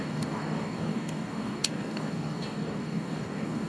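Hushed golf-course ambience while a player stands over a putt: a low steady hum with a few faint, short high chirps or ticks scattered through it.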